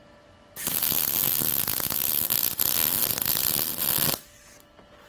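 MIG welder arc crackling on steel in one continuous bead lasting about three and a half seconds. It starts about a second in and cuts off suddenly when the trigger is released.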